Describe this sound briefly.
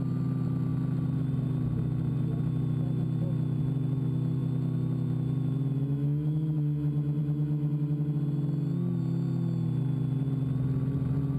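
Multicopter's electric motors and propellers running at close range, a loud, steady whine made of several tones. The pitch rises and dips briefly a couple of times as the throttle changes.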